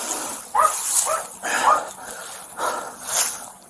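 A dog barking several times in short, sharp bursts.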